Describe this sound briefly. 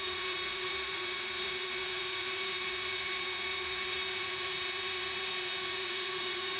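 Small high-speed electric rotary tool, mounted on an industrial robot arm as a milling spindle, running with a steady high-pitched whine as it mills a block.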